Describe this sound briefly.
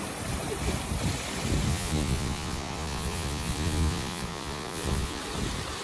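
Water running and splashing over rocks in a small man-made garden stream and cascade, a steady rushing hiss. Wind buffets the microphone in low, uneven gusts.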